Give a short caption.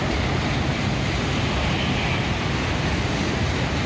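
N700-series Shinkansen passing through a station at high speed without stopping.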